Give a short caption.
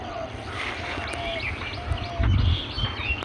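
Small birds chirping faintly.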